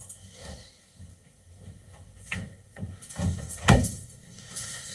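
A few light knocks and scrapes of hands shifting a long wooden plank on a wooden floor, the loudest knock about four seconds in.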